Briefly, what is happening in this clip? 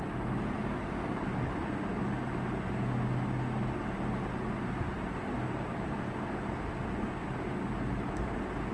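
Steady low hum and background noise with no speech, and a couple of faint clicks.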